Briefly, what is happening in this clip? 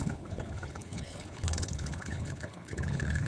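Wind buffeting the microphone in three rumbling gusts, over the slosh of shallow sea water around a coastal rowing boat being pushed off and boarded.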